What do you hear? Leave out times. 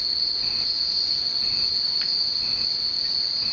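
Hundreds of hanging wind chimes (furin) ringing together in a continuous high shimmer.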